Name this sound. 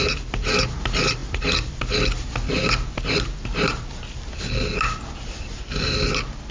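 leather skiving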